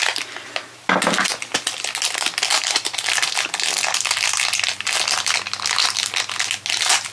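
Thin yellow plastic wrapper crinkling and rustling as it is handled and unwrapped by hand, with a brief pause about half a second in.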